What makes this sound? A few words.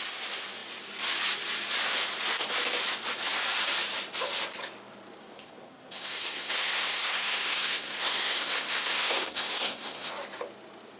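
plastic bag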